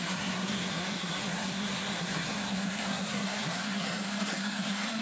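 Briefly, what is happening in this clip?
Airbus AS350 AStar helicopter starting up.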